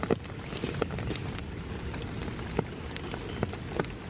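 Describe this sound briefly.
Steady rain falling through the forest.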